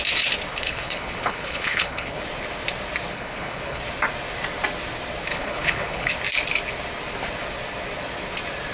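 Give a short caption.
Scattered light clicks and small metallic clinks as a bolt is handled and fitted through a small antenna coil form by hand, with a couple of sharper clicks, over a steady faint hiss.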